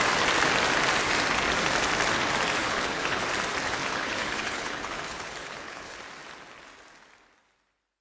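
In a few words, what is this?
audience applause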